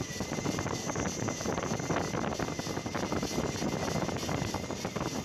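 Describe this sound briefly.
Wind buffeting the phone's microphone, with road noise, while riding an e-bike along a rough paved road.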